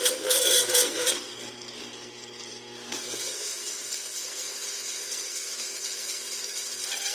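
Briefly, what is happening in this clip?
Taig lathe parting off a steel bar with a spring parting-off tool: the spindle runs under a heavy cut with a harsh, rattling cutting noise.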